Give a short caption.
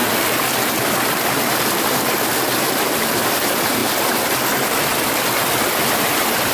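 Shallow rocky stream rushing steadily over stones.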